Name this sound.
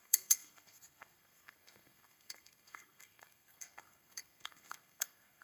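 spoon and plate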